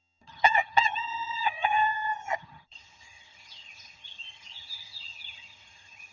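A rooster crows once, a loud call of about two seconds that steps down in pitch near its end. After it comes the quieter chirping of small birds.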